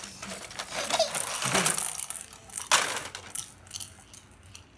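Small hard objects clattering and clinking on a tile floor as a baby handles them, with one sharp clack about three seconds in.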